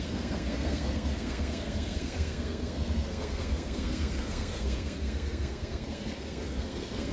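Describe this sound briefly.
Freight train of ethanol tank cars rolling past close by: a steady, loud rumble of steel wheels on rail, with a few brief swells of higher hiss along the way.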